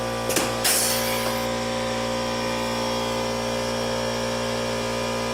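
Pneumatic rivet gun setting a rivet: a sharp snap about half a second in, then a short hiss of air that fades. A steady low hum runs underneath.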